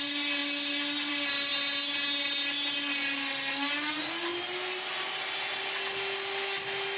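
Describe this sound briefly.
Electric router cutting the lock pocket in an aluminum door stile through a clamped template.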